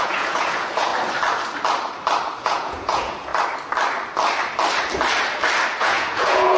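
Wrestling crowd clapping in unison, a steady beat of about two and a half claps a second over general crowd noise. A voice shouts near the end.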